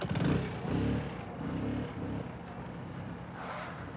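Motor scooter engine running, louder in the first second or two, then dying down.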